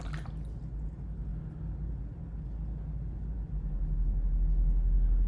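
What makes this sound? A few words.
water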